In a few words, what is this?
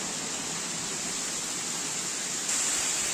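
waterfall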